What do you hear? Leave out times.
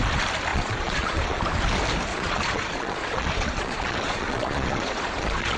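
Sea water splashing and sloshing close at hand as swimmers stroke front crawl through choppy water, with a low rumble of wind and water on the microphone.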